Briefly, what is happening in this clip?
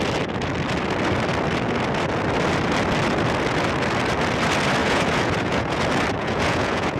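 Loud, steady rushing noise of an express train running at speed, heard from an open coach door: wheel-on-rail rumble mixed with wind buffeting the microphone.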